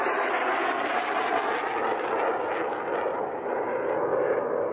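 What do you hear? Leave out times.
T-38 Talon jet trainers flying past, their twin turbojet engines roaring in a series of swells that rise and fade as each jet passes.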